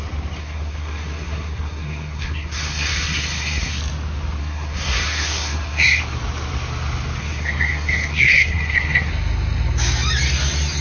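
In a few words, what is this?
engine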